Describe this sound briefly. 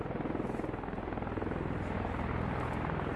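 Three MV-22 Osprey tiltrotors flying low in helicopter mode, their rotors and engines making a steady, loud rotor noise.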